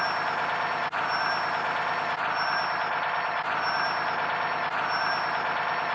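Fire truck engine idling steadily, with a faint high beep repeating about once a second.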